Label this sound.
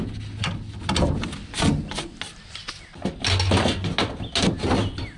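power drill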